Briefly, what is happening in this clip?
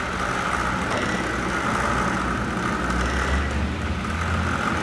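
Clockwork-and-bicycle-wheel mechanism running.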